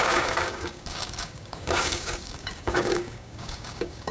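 Hard toasted bread cubes sliding off a metal baking sheet and tumbling into a bowl, loudest at the start, then a few shorter rattles and scrapes as the last pieces and crumbs are pushed off by hand.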